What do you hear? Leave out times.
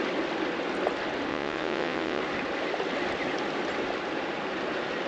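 Steady rush of a river's current flowing over riffles.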